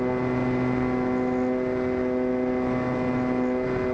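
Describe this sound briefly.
E-flite Apprentice RC plane's electric motor and propeller whining steadily in flight, heard close up from on board the airframe.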